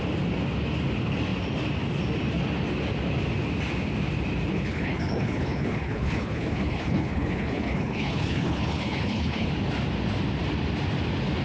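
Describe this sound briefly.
Empty BOXN open wagons of an Indian Railways freight train rolling past: a steady rumble of steel wheels on rail, with clickety-clack over the rail joints.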